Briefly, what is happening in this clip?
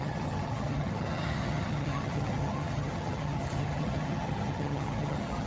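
A JR West 223 series electric train running at speed, heard from inside the leading car: a steady rumble of wheels on rail with a faint steady whine above it.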